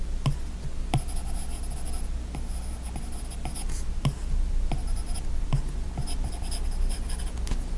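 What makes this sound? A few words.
stylus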